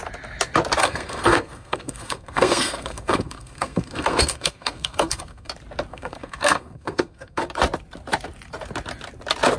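Plastic casing of a PlayStation 3 Super Slim console clicking and cracking irregularly as a flat tool pries the stubborn shell apart at its clips.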